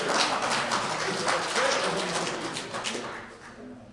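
Audience clapping with a few voices mixed in, fading away near the end.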